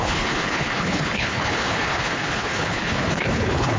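Steady rain ambience, with two sharp clicks, one a little past a second in and another near the end.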